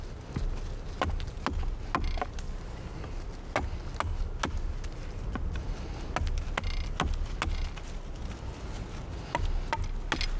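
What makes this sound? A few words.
axe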